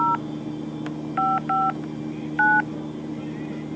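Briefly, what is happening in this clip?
Touch-tone phone keypad dialing a number: ten short two-tone beeps in uneven groups.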